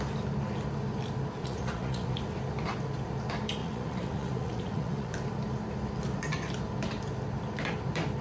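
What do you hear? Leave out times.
Metal spoons tapping and scraping on plates, with scattered eating sounds from rice being eaten by hand and spoon, over a steady low hum.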